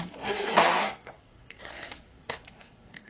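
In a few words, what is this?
woodworking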